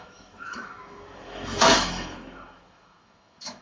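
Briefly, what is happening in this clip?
Sharp knocks and a scrape of metal parts as an old welding machine's sheet-metal housing and internals are handled.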